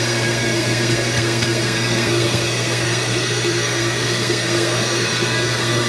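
Steady, loud hum and whir of a running electric pump motor, with a strong low hum and several steady higher tones and no change in level.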